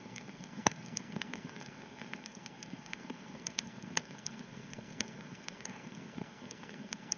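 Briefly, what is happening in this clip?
Wood campfire crackling: irregular sharp pops and snaps from burning logs.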